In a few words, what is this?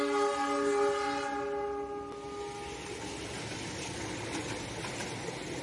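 train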